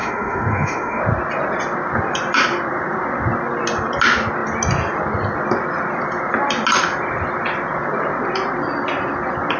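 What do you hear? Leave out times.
Metal spoon and fork clinking and scraping against a china plate of rice.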